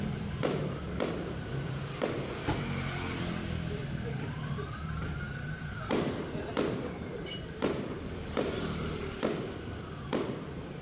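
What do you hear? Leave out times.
A fireworks cake firing aerial shells.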